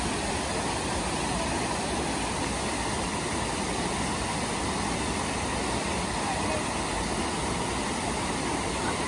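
Steady rushing of river water spilling over a low weir.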